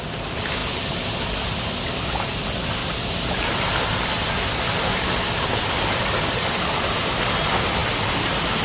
Tamsui River, New Taipei City - Sitting on the river bank
Sitting on the river bank, Cicadas cry, The sound of the river
Zoom H2n MS+XY